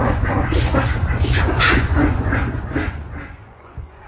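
Backyard chickens and ducks calling, a scatter of short clucks and squawks over a steady low rumble, fading out near the end.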